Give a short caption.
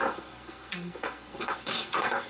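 Light metallic clicks, taps and clinks from thin silver sheet stock being slid against the fence and cut on a small 6-inch bench guillotine shear. About a dozen short, sharp sounds come in irregular clusters.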